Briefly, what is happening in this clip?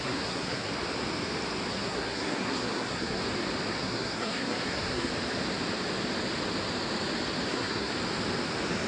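Mountain river rushing, a steady, unbroken water noise.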